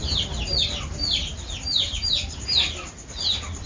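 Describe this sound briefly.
A bird peeping over and over.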